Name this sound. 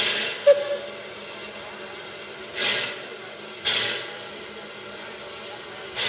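steam exhaust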